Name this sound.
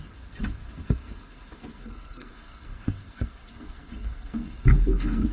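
boat knocks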